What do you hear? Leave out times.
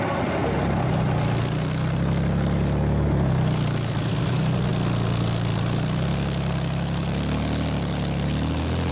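Diesel engine of a BMP tracked infantry fighting vehicle running as it drives over a dirt track. The engine note rises and falls a few times.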